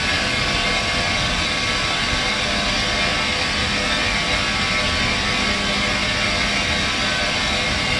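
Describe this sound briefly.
Steady drone of paper recycling plant machinery: an even rushing noise with faint, steady hums in it, unchanged throughout.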